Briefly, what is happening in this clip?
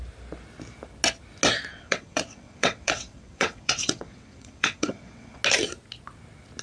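Metal spoon stirring a runny mixture in a ceramic bowl, clinking and scraping against the bowl in quick, irregular taps, with a few softer scraping stretches in between.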